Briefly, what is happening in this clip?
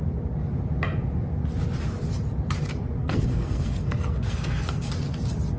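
Cardstock mini folders being handled and slid on a wooden tabletop.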